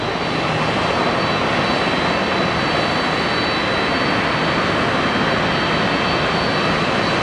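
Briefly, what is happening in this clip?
Boeing 767-300 airliner's twin jet engines running.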